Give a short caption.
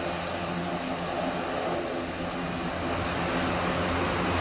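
The Airbus A400M's four turboprop engines running on the ground. Their propellers make a steady drone with a strong low hum.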